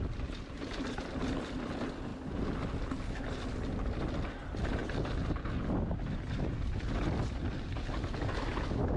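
Wind rushing over the camera microphone on a mountain bike moving fast, with frequent short rattles and knocks from the bike running over rock.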